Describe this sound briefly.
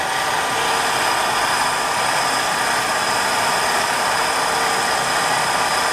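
Milling machine running with an end mill cutting a clearance slot in a cast-iron mill saddle for a ball nut.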